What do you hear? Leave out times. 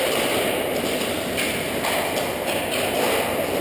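Ice hockey play close to the goal.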